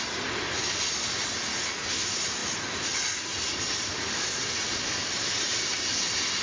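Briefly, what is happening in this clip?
Loaded coal cars of a freight train rolling steadily past at close range: a continuous rumble and rattle of steel wheels on the rails with irregular clacking, and a thin high squeal of wheels against the rail now and then.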